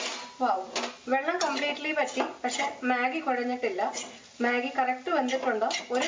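Metal spoon stirring and tossing cooked Maggi noodles in an aluminium kadai, scraping against the pan in quick repeated strokes, over a light sizzle.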